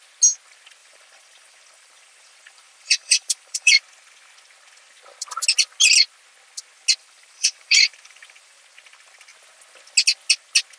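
Sharp clicks from working a computer, in small scattered groups of a few at a time.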